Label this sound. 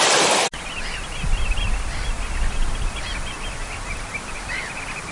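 sea waves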